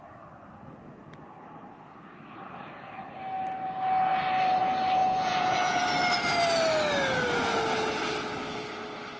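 JF-17 Thunder fighter's single Klimov RD-93 turbofan whining as the jet lands and rolls past. It grows louder over a couple of seconds, holds, then the pitch drops as it goes by and the sound fades.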